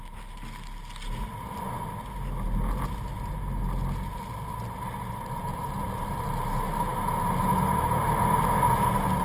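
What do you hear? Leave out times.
Jeep Wrangler driving through blizzard snow, its engine and the road and wind noise picked up by a camera on the hood, a steady low rumble with a faint steady whine.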